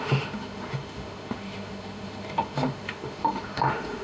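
Light clicks and taps of folding knives being shifted and set against each other on a wooden tabletop: a handful of scattered ticks, the loudest near the end.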